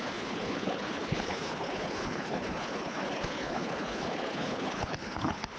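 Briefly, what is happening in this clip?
Steady rush of a shallow river running over rocks and small rapids.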